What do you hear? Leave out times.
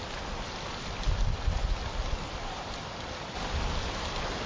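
Heavy rain pouring down steadily.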